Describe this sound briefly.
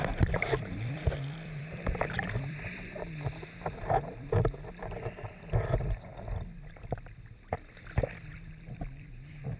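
Jet ski engine running with its pitch rising and falling again and again as it rides and turns, with the hull slapping and spraying water; three loud splashes stand out.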